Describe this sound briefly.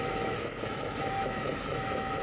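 1/14-scale RC wheel loader working.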